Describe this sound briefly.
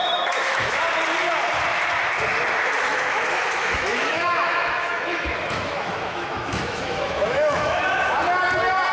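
A basketball bouncing on a hardwood court in a large hall, mixed with players' voices calling out and short high squeaks scattered through the play.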